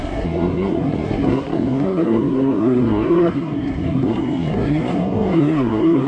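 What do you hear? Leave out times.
Dirt bike engine heard close up from on board while being ridden, its note rising and falling again and again as the rider works the throttle.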